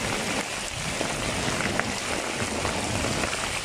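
Steady rain falling: an even hiss, with a few sharper drop hits.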